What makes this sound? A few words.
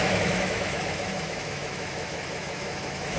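bus engine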